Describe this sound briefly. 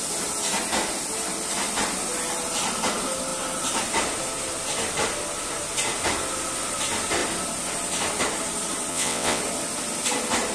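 Rotary screw air compressor running: a loud, steady hiss with a steady tone in it, and scattered irregular clicks and knocks.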